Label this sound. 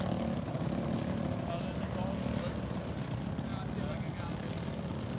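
lawn mower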